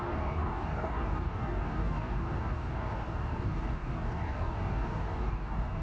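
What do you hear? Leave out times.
Steady driving noise inside the cab of a 1970 Chevrolet truck cruising at freeway speed: a continuous low engine drone and road rumble.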